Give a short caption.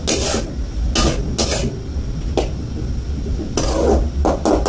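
A metal spatula scraping and clinking against a metal kadai as noodles are stirred and tossed, in irregular runs of scrapes and knocks.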